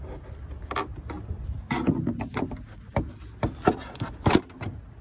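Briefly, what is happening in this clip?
Plastic air intake tube and its metal hose clamp being worked loose and pulled off the airbox by hand: irregular sharp clicks, knocks and plastic clatter.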